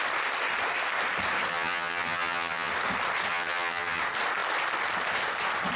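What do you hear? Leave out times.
Audience applauding in a large hall.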